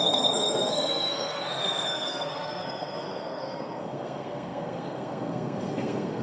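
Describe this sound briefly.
MBTA subway trains running on the track, a steady rumble.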